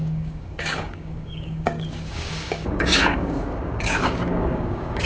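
Metal spatula scraping against a cast iron wok as thick chicken curry is stirred: a few short scrapes, roughly a second apart.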